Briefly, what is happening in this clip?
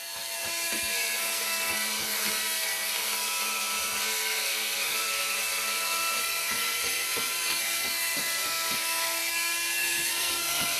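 A small motor whines steadily.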